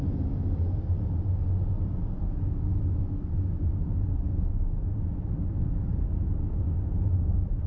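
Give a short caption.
Car engine and tyre noise heard from inside the cabin while driving, a steady low rumble.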